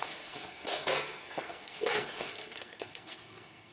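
A few knocks as a man steps onto a mechanical dial bathroom scale, followed by a run of faint light clicks.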